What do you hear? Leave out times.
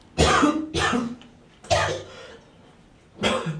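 A man coughing and retching over a toilet.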